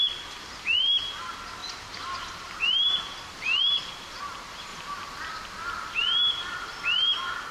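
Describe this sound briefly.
Eurasian nuthatch singing.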